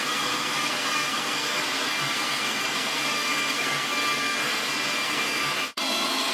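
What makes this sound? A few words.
blender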